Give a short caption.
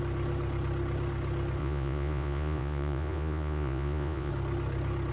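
Mahindra 415 DI XP Plus tractor's four-cylinder diesel engine running steadily under way, heard from the driver's seat.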